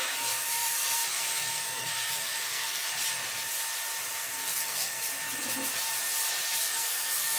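Grooming scissors and comb working through a dog's long fluffy coat: irregular soft scratchy rubbing and snipping, over a faint steady high-pitched whine.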